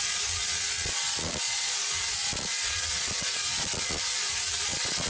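Tesla coil firing: a steady electric buzz with irregular sharp cracks from the spark discharges.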